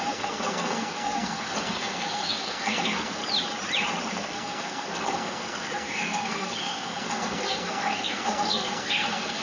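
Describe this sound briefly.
Thin stream of water trickling from a clear tube and splashing onto a toy tractor's forks and the wet sand, steady throughout. Short high chirps sound now and then over it.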